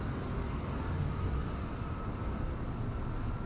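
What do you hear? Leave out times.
City street ambience: a steady low rumble.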